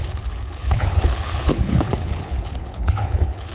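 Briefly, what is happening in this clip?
Aerial firework shells bursting in rapid succession, with stretches of dense crackling.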